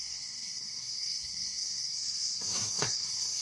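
A steady, high-pitched chorus of insects chirring, with a few short clicks about two and a half seconds in.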